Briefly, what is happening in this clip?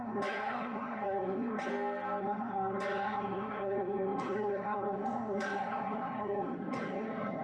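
The Seggauer Liesl, the 16th-century great bell of Seggau Castle and the largest historic bell in Styria, swinging and ringing.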